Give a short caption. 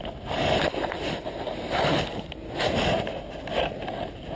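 Wind rushing over a body-mounted camera's microphone during a parachute descent under canopy, rising and falling in uneven gusts.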